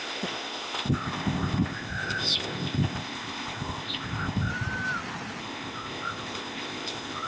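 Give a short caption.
Small birds chirping on and off, short calls that bend up and down in pitch.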